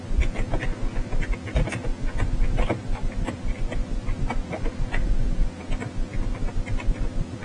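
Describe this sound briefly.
Typing on a computer keyboard: irregular runs of light key clicks, over a steady low hum.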